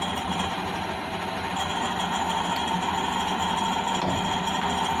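Harrison L5A lathe's 1.5 hp three-phase motor running on a variable frequency drive: a steady hum with a thin high whine over it. A single sharp knock about four seconds in, as the headstock is put into gear.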